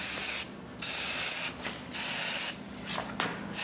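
Aerosol spray-paint can hissing in four short bursts, each about half a second long, with brief pauses between them as black paint is laid on in light passes.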